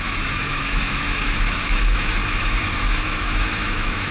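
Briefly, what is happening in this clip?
Kawasaki KLX250 dirt bike's single-cylinder four-stroke engine running steadily as the bike rides along a dirt trail.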